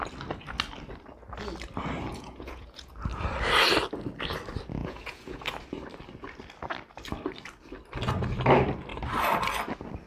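Close-up eating of juicy steamed pork momos: wet chewing and biting with lip smacks, and a few louder slurps spread through.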